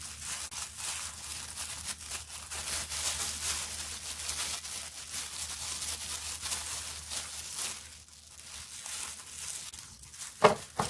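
Disposable plastic gloves crinkling and rustling as gloved hands rub wood stain onto wooden sticks. Near the end come a few short, louder knocks.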